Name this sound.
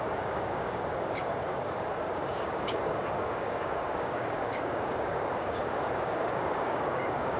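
sea waves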